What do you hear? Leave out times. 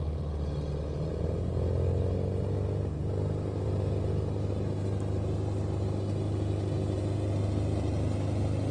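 Diesel tractor engine labouring as it pulls a heavily loaded sugarcane trolley, a steady low running drone whose pitch shifts a little with the load.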